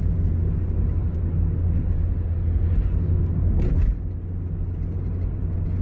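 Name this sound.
car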